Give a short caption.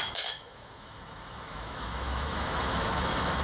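Blacksmith's hand hammer striking a hot iron poker bar on the anvil.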